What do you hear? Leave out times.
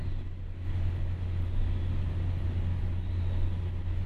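Ibara Railway IRT355 diesel railcar under way, heard from inside the passenger cabin: a steady low engine drone over wheel and rail noise.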